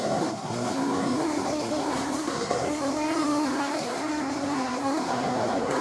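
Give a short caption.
Rock bouncer's engine revving hard and unevenly, its pitch rising and falling again and again as it climbs a steep dirt hill.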